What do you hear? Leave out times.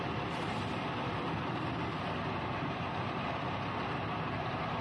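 Tractor-trailer's diesel engine running steadily as the truck rolls slowly, heard from outside the cab.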